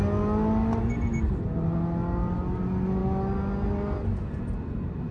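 Turbocharged 2.4-litre flat-four of a 2022 Subaru BRZ, heard from inside the cabin, accelerating hard in second gear with its pitch rising. It shifts to third about one and a half seconds in, pulls again in third, and the throttle is lifted near the end.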